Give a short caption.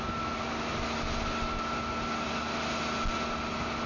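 Steady drone of an aircraft engine heard from inside the cabin, with a constant hiss of wind and occasional short low thumps on the microphone.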